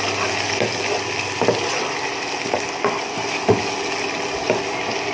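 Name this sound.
frying food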